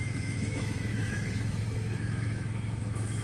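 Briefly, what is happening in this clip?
Double-stack intermodal container freight train rolling steadily past a grade crossing, heard from inside a stopped car: a continuous low rumble of wheels on rail with faint high wavering tones above it.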